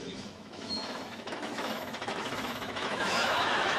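A dense, rapid rattling clatter that grows louder over the last second.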